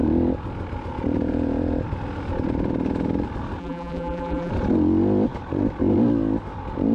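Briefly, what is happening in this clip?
2019 KTM 300 XC-W two-stroke dirt bike engine under way, the throttle opened and shut in many short bursts, several in quick succession, with a few longer pulls between.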